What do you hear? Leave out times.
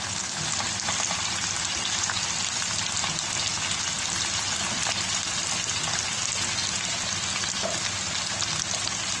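Diced potatoes and carrots sizzling in hot oil in a frying pan, a steady frying hiss.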